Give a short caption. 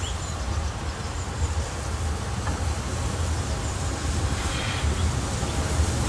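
Class 52 steam locomotive and its train rolling slowly into a halt, a low rumble growing louder as it nears, with squealing from the wheels and brakes as it stops.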